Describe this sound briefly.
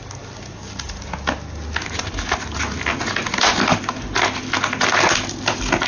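Foil-lined stand-up pouch crinkling and rustling as fingers work its top open at the ziplock.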